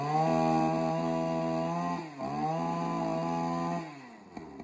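A 27cc two-stroke brush cutter engine revved to full throttle and held there. It drops for a moment a little past halfway, revs straight back up, then falls back toward idle near the end. It is a fast-revving engine with a clear, free-revving sound.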